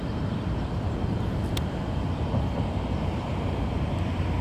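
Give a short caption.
Steady low rumble of outdoor background noise.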